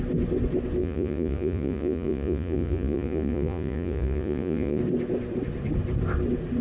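A steady low machine hum runs throughout, with a few faint small clicks.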